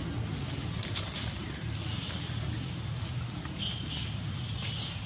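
Outdoor forest ambience: a steady high-pitched whine over a low rumble, with a few faint clicks about a second in.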